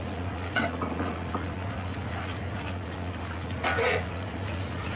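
Wooden spatula stirring a thick, bubbling masala paste in a nonstick pan, with two sharper scrapes or knocks, the louder one about four seconds in, over a steady low hum.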